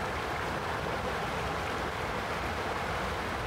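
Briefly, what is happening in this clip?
River water rushing in shallow riffles over a flooded bank and around the trunks of trees standing in the current: a steady, even rush of water.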